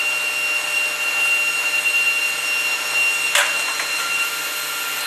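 A steady mechanical whir with a thin, high whine running through it, and one sharp click about three and a half seconds in.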